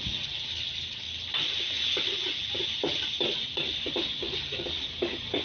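Chili paste sizzling in a hot metal wok, with a steady hiss. From about one and a half seconds in, a metal spatula stirs it, clicking and scraping against the wok two or three times a second.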